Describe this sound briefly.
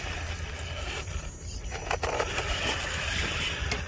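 Electric drive motor and gears of a small RC rock crawler whining as it climbs rock, the pitch wavering up and down with the throttle.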